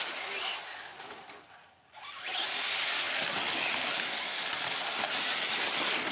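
Electric radio-controlled truck driving hard, a loud hissing rush of motor, gear whine and tyres churning dirt. It fades out about one and a half seconds in, then comes back loud as the truck is driven on, and drops away near the end.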